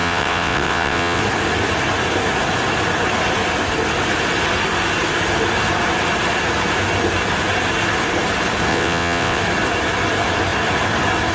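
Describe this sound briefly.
Ada Express regional train running at speed on ballasted track, heard from the cab.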